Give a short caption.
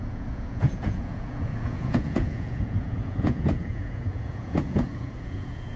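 Bombardier Flexity 2 tram passing close by, its running noise steady, with its wheels knocking sharply over the track several times, often in quick pairs.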